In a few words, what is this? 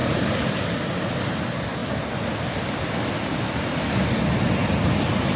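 ocean waves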